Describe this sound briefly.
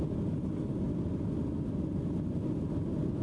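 Steady cabin noise inside a Boeing 737-900 in flight, heard from a window seat over the wing: the even, low-pitched rumble of its CFM56-7B turbofan engines and the air rushing past the fuselage.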